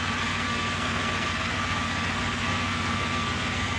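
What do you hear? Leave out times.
2024 Mercedes-AMG G63's 4.0-litre twin-turbo V8 idling steadily through an Akrapovic Evolution titanium exhaust. Its low idle note shifts slightly a few times.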